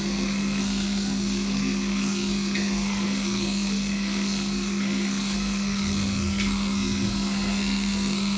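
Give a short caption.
Electric dog-grooming clipper fitted with a #4F blade, running with a steady hum as it is passed over a dog's curly coat.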